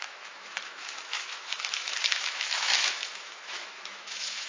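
A plastic mailer bag being cut open with scissors and a bubble-wrapped package pulled out of it: crinkling plastic with many small crackles, loudest about three seconds in.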